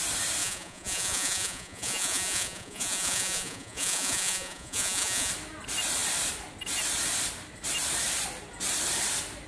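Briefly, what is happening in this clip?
KN95 mask-making machine running in steady production.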